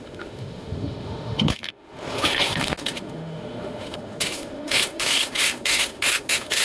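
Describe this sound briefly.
Hand work setting a fence post: knocks and clatter at the post hole, dry concrete mix and gravel pouring and scraping around the post.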